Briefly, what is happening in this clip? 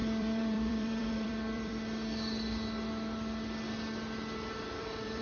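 Hydraulic aluminium scrap metal baler running.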